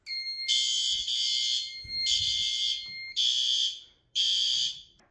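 Fire alarm horn strobes going off in an alarm test, sounding repeated blasts of about a second each with short gaps, starting just under half a second in. A steady high tone runs under the first few blasts. The horns are extremely loud, one having been set to high volume by mistake.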